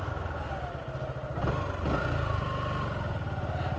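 Motorcycle engine running as the bike is ridden along. The engine note drops about a second in and picks up again near two seconds.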